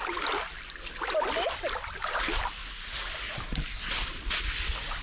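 Water sloshing and splashing at the bank as a hooked bream is drawn in through thick weed, in irregular, uneven bursts.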